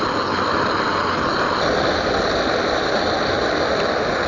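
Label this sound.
blowtorch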